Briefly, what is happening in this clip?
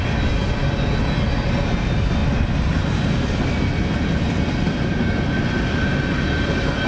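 BNSF freight train running past close by: a heavy, steady rumble of diesel locomotives and rolling cars.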